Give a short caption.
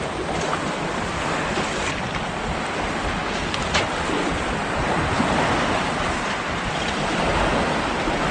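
Sea waves washing against a concrete breakwater: a steady wash of water noise.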